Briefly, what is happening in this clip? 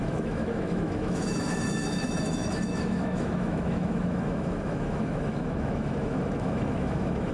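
Ex-Philadelphia 1947 PCC streetcar running along street track, heard from inside the car, with a steady running noise and a motor whine that rises and falls in pitch.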